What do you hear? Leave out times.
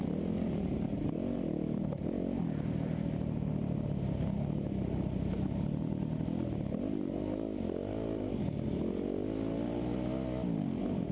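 Yamaha YZ250FX single-cylinder four-stroke off-road motorcycle engine under way, its revs rising and falling again and again as the throttle opens and closes.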